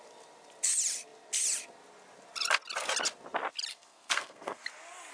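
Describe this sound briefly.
Homelite 14-inch electric chainsaw motor running with a high whine in several short bursts.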